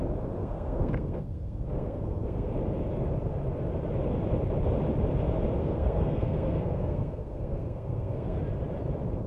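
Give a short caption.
Rushing wind from the airflow of a paraglider in flight, hitting the camera microphone as a loud, steady low rumble.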